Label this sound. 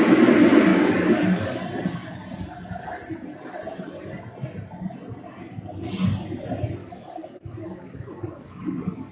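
chalk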